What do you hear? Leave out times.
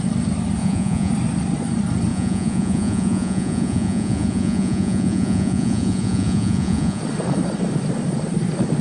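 Diesel freight locomotives rumbling in the distance as a train approaches, the steady low rumble slowly growing louder.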